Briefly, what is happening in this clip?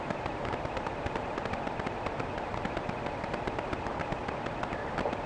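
Steady hiss from a low-quality camera microphone, with faint scattered ticks and no distinct sound standing out.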